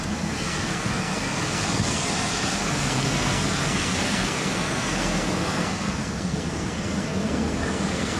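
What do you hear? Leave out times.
Car engine and tyre noise heard from inside the car as it drives along a ferry's enclosed steel car deck: a steady rumble.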